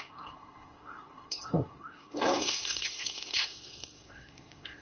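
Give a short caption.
Sliced onion, chilies and other vegetables frying in hot oil in a stainless steel wok. Sizzling swells in several bursts, with clinks and scrapes of a utensil against the pan in between.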